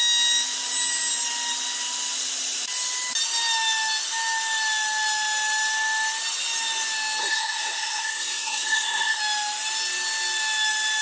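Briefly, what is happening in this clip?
Maktec MT362 plunge router cutting into a wooden slab, a steady high whine with the noise of the bit chewing wood.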